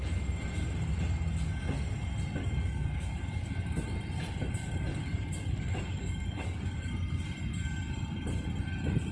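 Empty passenger coaches rolling past on the track: a steady rumble with irregular clicks as the wheels run over rail joints, and steady high tones running over it.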